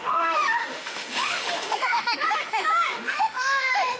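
Water blown through a foam pool noodle spraying out and splashing into the pool for under a second, about a second in, surrounded by laughter and squeals.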